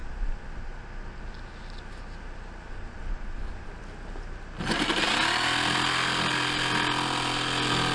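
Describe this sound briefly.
Corded jigsaw cutting notches in grooved plywood siding.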